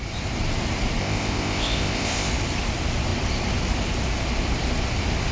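Volvo B9TL double-decker bus's six-cylinder diesel engine running with a steady low rumble, with a brief hiss about two seconds in.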